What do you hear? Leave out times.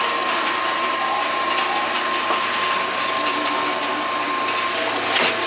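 Steady hiss of a gas stove burner under a frying pan, with a thin steady hum, while baguette halves are toasted in the pan.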